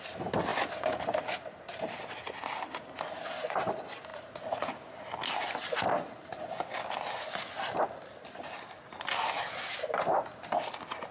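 Pages of a glossy magazine being turned and handled by hand: irregular paper rustles and light clicks, with louder page turns a little past the middle and again near the end.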